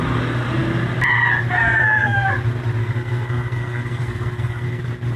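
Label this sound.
rooster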